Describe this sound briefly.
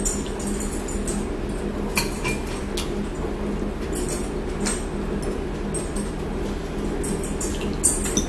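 Eating sounds: metal forks clicking and scraping against ceramic bowls, with chewing and lip smacking close to the microphone, over a steady low room hum.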